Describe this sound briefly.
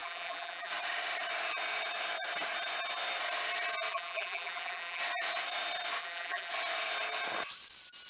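Belt grinder running with the steel blade pressed to the abrasive belt: a steady, hissing grind.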